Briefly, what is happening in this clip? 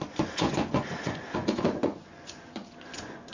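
Hands splashing and swishing water in a stainless steel tray in a sink.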